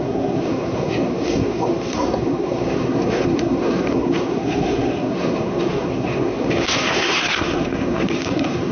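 Steady low room hum with a Labrador puppy moving about on a hardwood floor: a few faint paw and claw sounds, and two louder scuffles a little past halfway.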